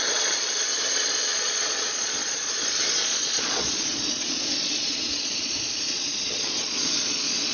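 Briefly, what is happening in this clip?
Small plasma cutter cutting through a steel nut.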